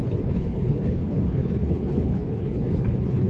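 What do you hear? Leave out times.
R142 subway train running on elevated track, a steady low rumble of wheels and motors with a faint steady hum, as it slows to a stop at a station platform.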